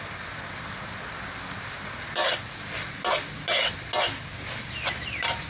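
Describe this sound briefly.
Metal spatula scraping and clinking against a steel wok as pork is stir-fried, over a low sizzle, in bunches of quick strokes. A low steady rumble lies under the first part.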